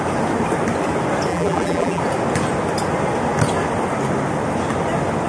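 Basketball bouncing on an outdoor hard court: a few separate sharp knocks, the loudest about halfway through, over a steady background hum of city noise.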